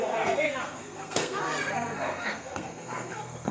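Several young girls' voices calling out and chattering over one another, team chatter from the players at a youth softball game. A single sharp knock sounds about a second in.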